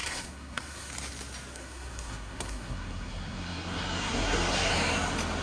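A road vehicle passing by: a low engine hum under a rushing sound that swells to its loudest about four and a half seconds in, then fades.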